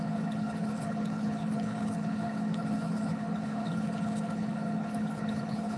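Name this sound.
belt grinder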